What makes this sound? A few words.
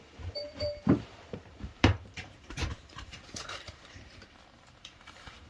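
knocks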